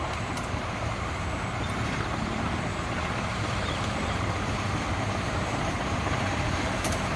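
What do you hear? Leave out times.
GE CC 203 diesel-electric locomotive running as it approaches at the head of a passenger train, its engine and the wheels on the rails growing steadily louder.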